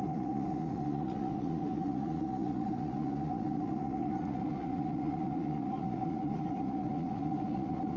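Steady aircraft engine drone heard inside the passenger cabin: two constant humming tones over a continuous rushing noise, holding level throughout.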